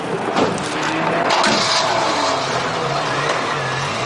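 Car doors slamming shut twice, about half a second and one and a half seconds in, with the car's engine running steadily under them.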